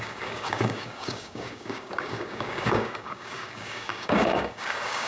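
A cardboard gift box being handled and opened by hand, with light taps and scrapes, then a louder rustling burst about four seconds in. Plastic wrapping starts to crinkle near the end.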